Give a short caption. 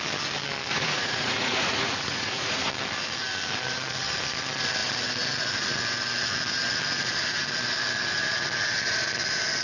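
Angle grinder cutting metal under the car, cutting off a very seized part of the exhaust. A steady high whine and grinding noise.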